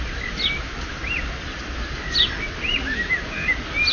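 Songbirds calling in the trees: short chirps and looping whistled notes, with a sharp falling call three times, about two seconds apart. These sit over a steady low background noise.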